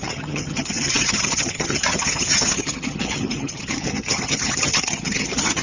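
Cabin noise of a moving vehicle: steady engine and road noise with frequent small rattles and knocks.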